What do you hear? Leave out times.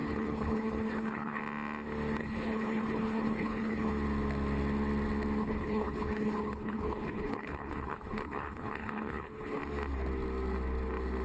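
Firefish jet boat's engine running steadily while under way. The engine note shifts a few times.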